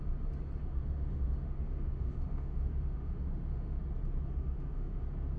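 Vehicle engine and tyres making a steady low rumble, heard from inside the cab while driving.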